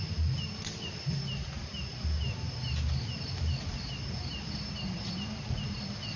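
Night insects chirping: a steady high trill with a short chirp repeating about twice a second, over uneven low rumbling thumps and a single sharp click about half a second in.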